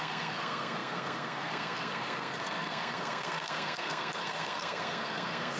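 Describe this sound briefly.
Wheeled forestry harvester running steadily at work, its engine and hydraulics making a continuous mechanical noise with a faint whine.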